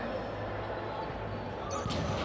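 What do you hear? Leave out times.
Volleyball court sounds between rallies: scattered sharp ball bounces and hits on the court floor, over players' voices calling and chatting.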